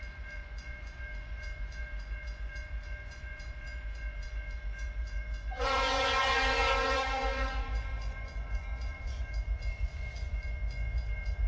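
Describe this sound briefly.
Air horn of an approaching CN EMD SD75I diesel locomotive sounding two blasts.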